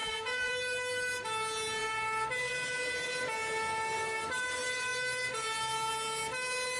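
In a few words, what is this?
fire engine siren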